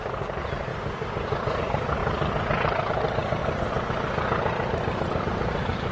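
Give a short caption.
Diesel locomotive hauling a passenger train along the line, its engine a steady low drone.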